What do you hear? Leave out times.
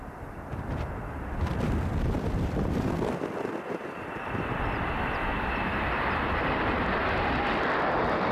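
Boeing 747-400 jet engines passing overhead on approach.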